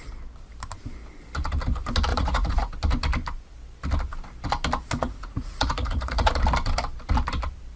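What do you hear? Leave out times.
Typing on a computer keyboard: runs of rapid keystrokes in four bursts with short pauses between.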